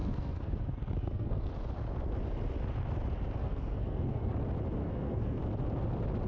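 Heavy wind buffeting the microphone over the low rumble of a moving vehicle.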